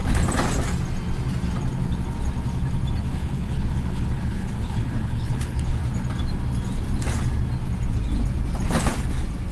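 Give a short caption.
Interior of a moving Volvo 7000 city bus: a steady low engine drone with a faint steady whine. Short knocks and rattles from the body and fittings sound several times.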